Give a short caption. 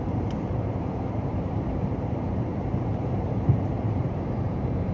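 Car in slow stop-and-go city traffic heard from inside the cabin: a steady low engine and road rumble.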